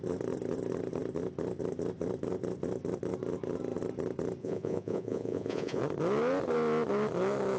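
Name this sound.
rotary engine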